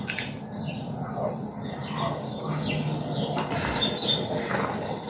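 Small birds chirping in short scattered calls over a low steady hum.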